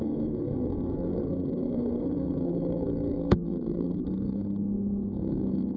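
Jetboat engine running steadily under way, its pitch drifting slightly, with a single sharp knock about halfway through.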